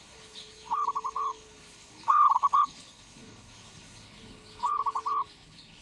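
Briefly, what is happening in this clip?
Zebra dove (perkutut) singing loudly: phrase after phrase of rapid, stuttering cooing notes with short pauses between.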